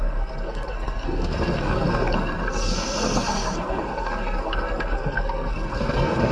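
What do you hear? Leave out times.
Scuba diver breathing through a regulator underwater.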